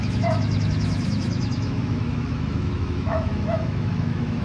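A dog barking: one bark about half a second in, then two quick barks a little past three seconds, over a steady low hum.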